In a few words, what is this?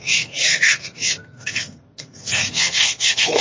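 scrubbing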